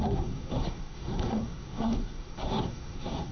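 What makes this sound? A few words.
gear puller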